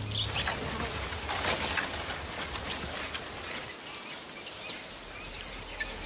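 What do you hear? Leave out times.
African bush ambience: scattered bird chirps over a faint insect background.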